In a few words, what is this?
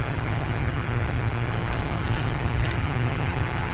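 diesel locomotive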